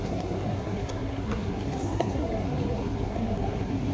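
A boat's engine running steadily with an even low hum.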